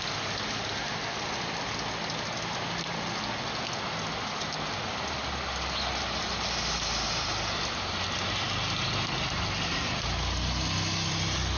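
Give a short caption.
Moderate to heavy rain shower falling steadily: a dense hiss with fine patter of drops.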